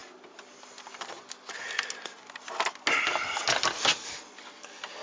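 A VGA cable plug being handled and fitted into the socket on the back of an LCD monitor: an irregular run of plastic clicks, knocks and rustling, busiest and loudest about three to four seconds in.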